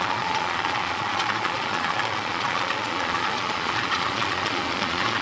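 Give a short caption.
Model railway train running along the track: a steady whirr of the locomotive's motor and rolling wagons, with fine clicking of the wheels over the rail joints.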